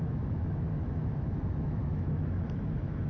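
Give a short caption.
Steady cabin noise of a jet airliner in flight: a loud, even drone of engines and rushing air, heaviest in the deep range.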